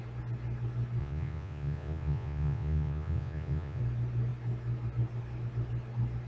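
Electric fan running with a steady low hum and a faint hiss.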